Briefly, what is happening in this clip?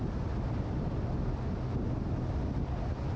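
Steady wind rush on a GoPro's microphone while a motorcycle rides at road speed, with the bike's engine as a low, even hum underneath.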